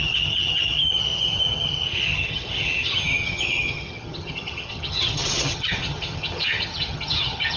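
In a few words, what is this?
bulbul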